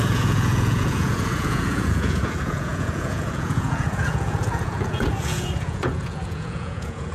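Steady low rumble of street traffic with motorcycles passing. About four and a half and five and a half seconds in come two sharp clicks, the rear door's handle and latch of a Chevrolet Tavera being opened.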